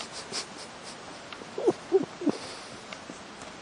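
A toddler's voice making three short hooting vocal sounds in quick succession about two seconds in, each bending in pitch. A few light taps come near the start.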